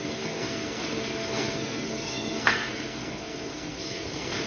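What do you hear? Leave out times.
Factory machinery running steadily in a hall, a constant drone with a few steady tones.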